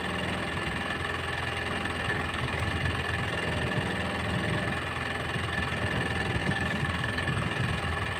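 A small engine aboard an outrigger fishing boat idling steadily, with a constant high whine over the running.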